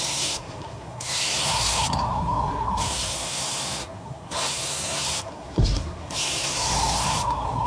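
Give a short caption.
Airbrush spraying paint in short hisses, one after another.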